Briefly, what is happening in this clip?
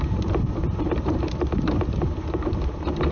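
Off-road Tramper mobility scooter's electric drive running as it climbs a rough gravel track, with the tyres crackling over stones.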